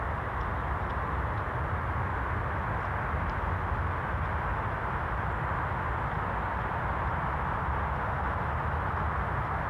Contención Island Day 9 outer southwest - Walking to the sounds of Contención Island Day 9 Wednesday January 13th
The Drive Moor Place Woodlands Oaklands Avenue Oaklands Grandstand Road High Street Moor Crescent The Drive
A flock of 20 Golden Plovers fly
looping
circling
I lose them as they fly over my head